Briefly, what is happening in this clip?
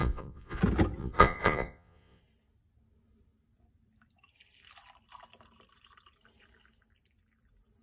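Kitchen clatter of a glass coffee carafe and a mug.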